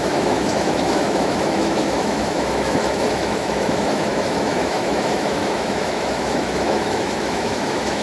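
Heavy rain falling steadily: a dense, even rush of water with faint scattered drop ticks, with no let-up.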